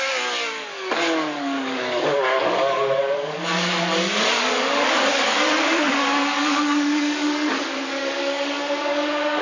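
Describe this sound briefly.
Race car engines at full effort.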